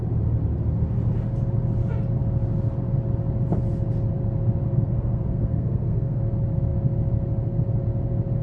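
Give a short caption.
Cabin sound of a New Flyer DE60LFR articulated diesel-electric hybrid bus: a low drivetrain rumble with a steady whine.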